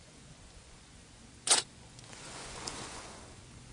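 Nikon Df DSLR's shutter and mirror firing once: a single sharp shutter click for one frame.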